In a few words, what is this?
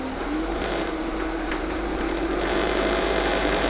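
motor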